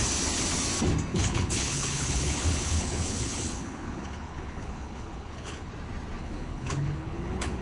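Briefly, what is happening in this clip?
City bus interior.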